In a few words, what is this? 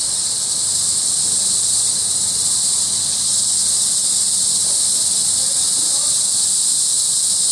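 insects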